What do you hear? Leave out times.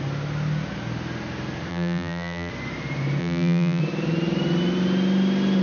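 Lexus GS F's 5.0-litre V8, heard through its JoeZ cat-back exhaust, making a wide-open-throttle pull on a chassis dyno. A thin whine climbs steadily in pitch as the rollers and tyres gain speed. The engine note holds fairly steady.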